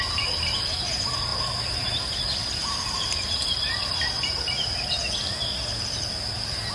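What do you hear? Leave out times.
Wild birds calling.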